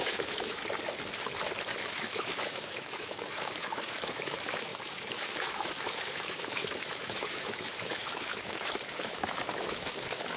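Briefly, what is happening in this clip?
Water splashing and trickling steadily, with a fine pattering of small wet taps throughout.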